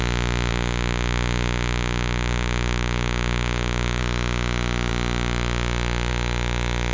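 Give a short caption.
Steady low electrical buzz-hum with many evenly spaced overtones, a thin high whine and hiss, and no game sound.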